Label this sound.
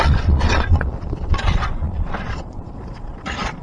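shovel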